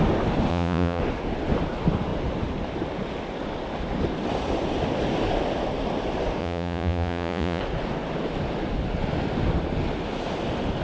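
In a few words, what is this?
wind and waves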